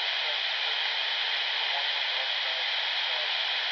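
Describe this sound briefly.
Handheld radio receiving the AM aircraft band: a steady rush of static with a weak, barely readable voice transmission buried in the noise. This is the hiss of a weak or unmodulated AM airband signal coming through the receiver's speaker.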